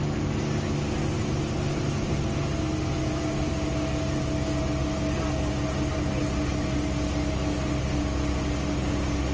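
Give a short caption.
Boat engine running steadily under way, its pitch drifting slowly lower.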